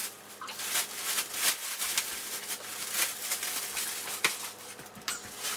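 Black plastic bin bag crinkling and rustling in irregular crackles as it is handled and tipped out, emptying a load of clothes.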